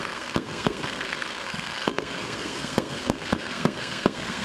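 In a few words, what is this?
fireworks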